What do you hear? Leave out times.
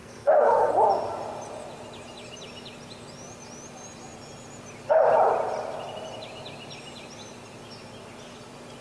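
Great gray owl giving a string of loud, harsh calls, about eleven in all.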